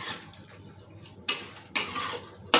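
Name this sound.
spatula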